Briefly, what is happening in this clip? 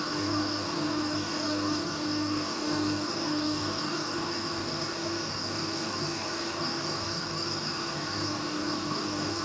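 CNC milling machine cutting metal under flood coolant: a steady spindle whine and cutting noise over the hiss of coolant spray.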